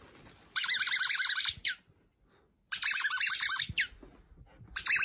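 Squeaky rubber toy ball squeezed repeatedly: three loud bursts of rapid, high squeaks, each about a second long, with short pauses between.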